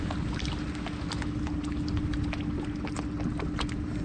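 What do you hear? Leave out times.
Wind rumbling on the microphone over wooden paddle boats.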